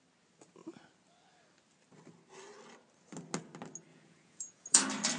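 Handling noise: a few light clicks and knocks, then a loud rustling burst near the end.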